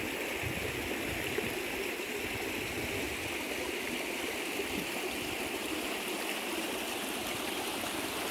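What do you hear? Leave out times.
Small rocky stream running over low cascades and ledges: a steady, even rush of water.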